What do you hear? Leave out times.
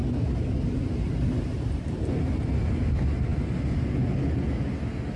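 Wind buffeting the microphone, a low, uneven rumble.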